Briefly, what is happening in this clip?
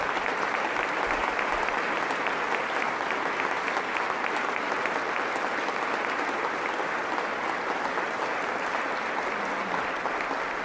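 A large audience applauding.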